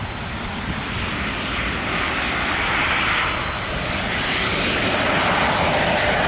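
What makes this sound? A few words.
jet airliner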